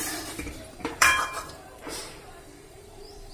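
Metal ladle stirring thick curry in a metal pot, with one sharp ringing clink of the ladle against the pot about a second in and a softer knock a second later.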